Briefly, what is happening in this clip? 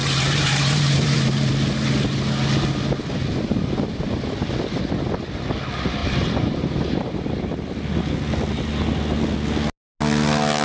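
Single-engine piston warbirds, a P-51 Mustang among them, taking off at full power one after another with a loud, steady propeller-engine drone.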